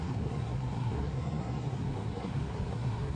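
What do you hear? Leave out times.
Inside a 2011 NABI 40-SFW transit bus.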